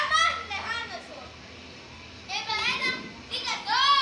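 Children's voices calling out in short, high-pitched outbursts, three times, with a quieter stretch between the first and second.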